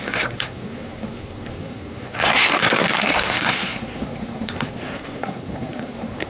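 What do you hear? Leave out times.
Shiny plastic wrapper of a Coris Hora Dekita choco-banana candy kit crinkling in the hands and being torn open, in irregular bursts of crackle with short pauses between them.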